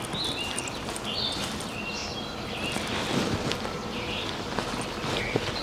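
Birds chirping, with short high notes and brief whistles repeating throughout, over the crackle and rustle of large banana leaves being handled and laid flat.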